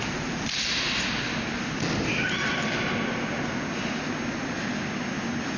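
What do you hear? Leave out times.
Wrestlers grappling on a mat: a sharp knock.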